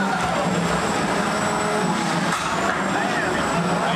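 Small combat robots' electric motors running with a thin high whine as they drive and fight, over crowd chatter; a single sharp knock just before three seconds in.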